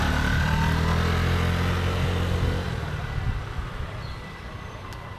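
Small motor scooter engine running at low speed close by, a steady hum that dies away over the second half as the scooter slows or moves off.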